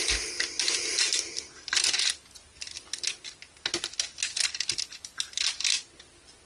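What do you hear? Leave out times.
Diamond painting at work.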